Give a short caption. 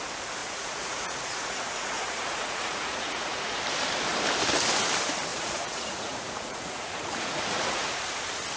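Gentle sea waves lapping onto a sandy beach and washing back, rolling small stones as the water recedes.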